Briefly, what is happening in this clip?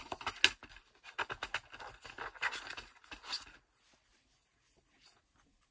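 Plastic DVD case being handled, with a few sharp clicks as it is opened and shut.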